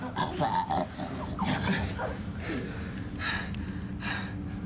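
A man's strained vocal sounds: short grunts and gasps, then two heavy breaths about three and a half and four seconds in.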